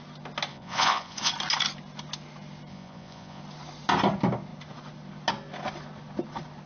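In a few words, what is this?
hand tools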